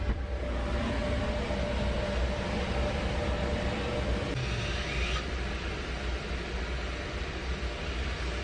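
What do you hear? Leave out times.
Gas-station car vacuum running, its hose sucking air as the nozzle is worked over the car's interior and floor carpet, with a hiss that rises and falls as it moves.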